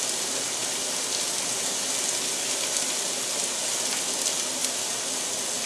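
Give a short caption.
Chopped mushrooms, garlic and shallots sizzling steadily in a stainless steel skillet.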